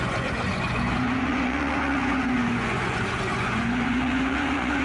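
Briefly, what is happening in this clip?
Crawler bulldozer's diesel engine running under load as the dozer climbs a steep bank, its pitch rising and falling several times as the throttle is worked.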